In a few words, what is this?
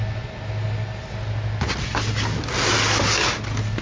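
hum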